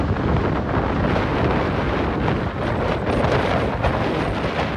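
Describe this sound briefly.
Storm-force wind gusting across the microphone: a loud, continuous, buffeting rumble.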